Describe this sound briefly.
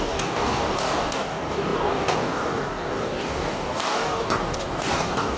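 Badminton rally.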